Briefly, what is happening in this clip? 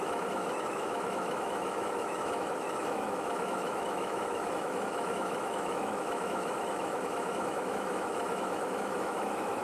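Tractor engine running steadily at an even speed, with no change in pitch or loudness.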